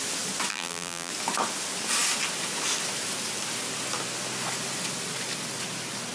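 A golden retriever puppy licking and pawing at a block of ice in a plastic tub: a few scattered short knocks and a brief scrape of ice and claws against the plastic, over a steady hiss.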